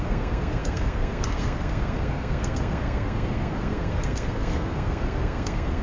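Computer mouse clicks, light and sharp, several coming in quick pairs, scattered over a few seconds, over a steady low room hum.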